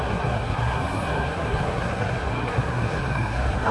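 Kawasaki–CRRC CT251 metro train heard from inside the carriage: a steady low rumble of the train running slowly into a station.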